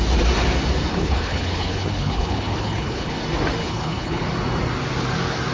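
Hiroshima Electric Railway Green Mover LEX low-floor tram rolling in along the platform, with a steady low rumble of wheels on the rails.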